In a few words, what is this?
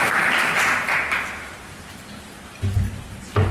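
audience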